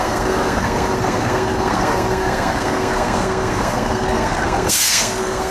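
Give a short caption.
Steady machinery hum of a standing EF81 electric locomotive and 24-series sleeper coaches.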